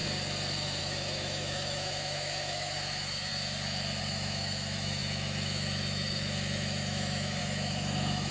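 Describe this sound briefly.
The 5.9-litre Cummins straight-six diesel of a 1998 Blue Bird TC/2000 school bus idling steadily.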